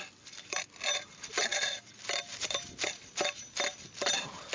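Small hand digging hoe chopping and scraping into grassy soil in a quick series of sharp strikes, about two or three a second, with a metallic chink to them as the blade digs toward a buried can.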